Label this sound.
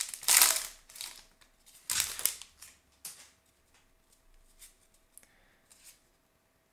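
card pack wrapper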